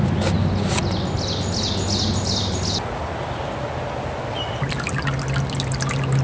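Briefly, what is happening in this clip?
Stream water trickling over stones.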